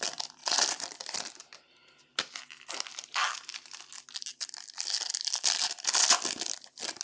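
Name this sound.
foil wrapper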